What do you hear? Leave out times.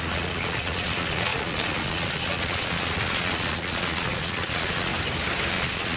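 Steady engine and road noise heard from inside a moving road vehicle's cabin at highway speed.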